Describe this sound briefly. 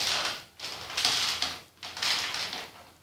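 Body-movement noise of a man climbing onto a wooden folding chair and holding himself out across it: a run of short hissing, rustling bursts.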